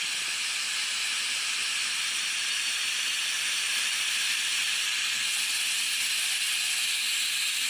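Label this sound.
steam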